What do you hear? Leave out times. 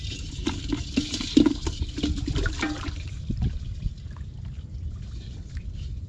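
Water splashing and sloshing as a man wades chest-deep and gropes with his arms in the water of a bamboo fence trap.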